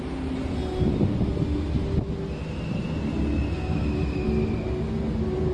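Buenos Aires Subte train approaching along the tunnel into the station, a steady rumble slowly building. A thin, high steady squeal from the train sounds about two and a half seconds in and lasts about two seconds.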